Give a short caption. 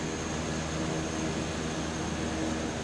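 Aircraft engine running steadily at a constant pitch, with a thin high whine above the low hum.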